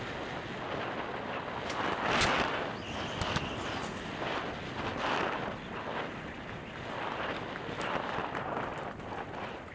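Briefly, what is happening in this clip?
Mountain bike descending a forest trail at speed over dirt and gravel: constant tyre rumble and rattling knocks from the bike over rough ground, with wind on the microphone.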